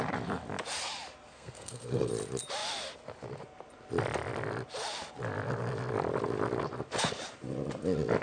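French bulldog grunting in a series of low, buzzy bursts as it is stroked, with short noisy breaths between them.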